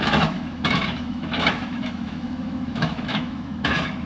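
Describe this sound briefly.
Hyundai 220 crawler excavator's diesel engine running steadily while digging, with many short sharp clanks and knocks as the bucket bites into and scrapes the dry earth, coming in irregular clusters.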